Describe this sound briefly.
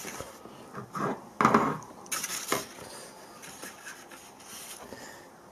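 Opened tin cans and paper bowls being moved and set down on a wooden table.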